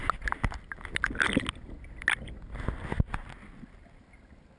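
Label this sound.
water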